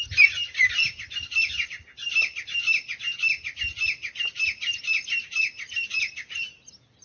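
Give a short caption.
Grey francolin calling: rapid series of shrill, repeated notes.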